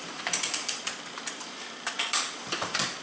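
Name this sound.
test leads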